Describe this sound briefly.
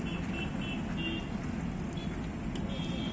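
Busy roadside street-food ambience: a steady rumble of traffic and voices.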